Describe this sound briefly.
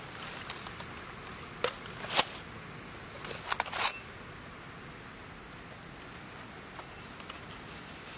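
A cleaver cutting through a large salmon on a wooden chopping block.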